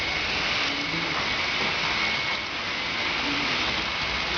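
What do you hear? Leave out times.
Model double-stack container train rolling across a girder bridge: a steady, even rushing noise from its wheels on the track, with a faint steady high tone.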